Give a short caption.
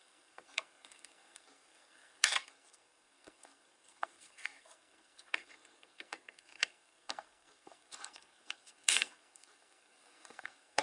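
Diagonal cutters snipping component leads on an old tube radio's circuit board, among scattered sharp clicks and knocks of hand tools and the metal chassis being handled.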